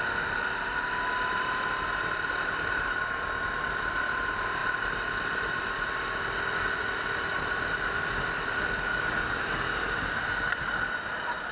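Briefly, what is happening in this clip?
Go-kart engine heard from on board the kart while it laps the track, its pitch slowly rising and falling as the throttle opens and closes.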